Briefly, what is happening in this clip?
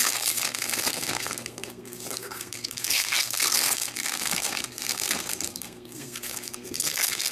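Foil trading card packs being torn open and crinkled in the hands, in irregular bursts of crinkling that run on through the whole stretch.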